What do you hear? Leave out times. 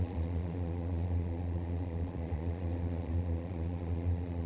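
Škoda 15T low-floor tram heard from inside while under way: a steady low rumble of wheels on rails and running gear.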